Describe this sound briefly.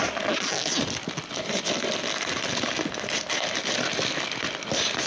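Clear plastic shrink wrap crinkling and crackling as it is torn and peeled off a DVD box set by hand.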